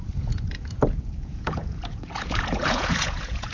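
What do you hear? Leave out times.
A hooked snapper splashing at the surface beside a kayak as it is brought in on a spinning rod, with short knocks and wind rumbling on the microphone.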